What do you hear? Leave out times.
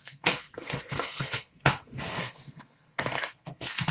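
A cardboard box of hockey card packs being ripped open by hand and the packs slid out.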